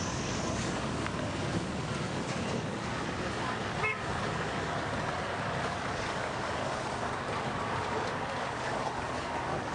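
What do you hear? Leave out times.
Street traffic of motorbikes and cars running past, with car horns honking.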